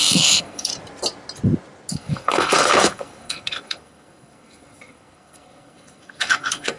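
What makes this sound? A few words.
aerosol spray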